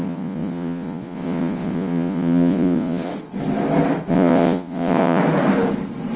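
A bundle of pens rubbing and scraping across paper in drawing strokes, each about a second long, with short breaks between them.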